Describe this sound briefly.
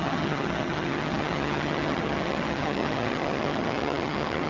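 Steady rushing of a fast mountain stream tumbling over rocks and small falls, an even unbroken rush.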